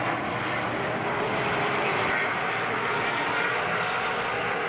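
A field of super late model stock cars with V8 engines running together around a paved short-track oval, making steady, loud, unbroken engine noise.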